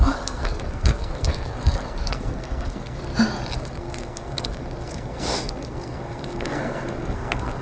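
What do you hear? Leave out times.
Footsteps and the rubbing and knocking of a handheld phone being carried while walking.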